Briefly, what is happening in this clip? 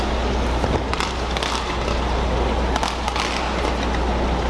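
Badminton rally in an arena.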